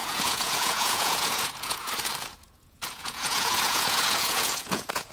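Small RC rock crawler driving over snow-covered wooden slats: its electric motor and gears running, with crackly noise from the tyres on the snow. There is a brief near-silent pause about two and a half seconds in.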